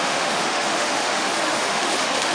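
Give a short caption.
Surf washing in on a sandy beach.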